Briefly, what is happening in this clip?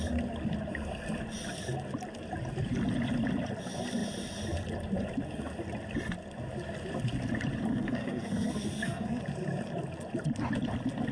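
Scuba diver breathing through a regulator underwater.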